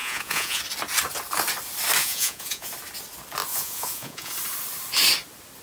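A page of a paperback workbook being turned and pressed flat: a run of soft paper rustles and crinkles, the loudest about two seconds in, then a short hissing rush about five seconds in.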